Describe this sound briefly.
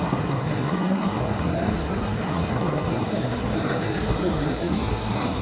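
Comeng electric suburban train pulling slowly into a station platform.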